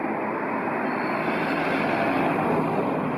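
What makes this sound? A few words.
traffic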